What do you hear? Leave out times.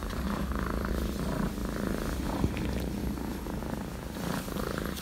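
Kitten purring softly and steadily while being stroked, with a few brief faint clicks scattered through.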